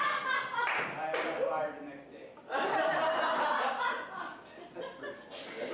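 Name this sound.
audience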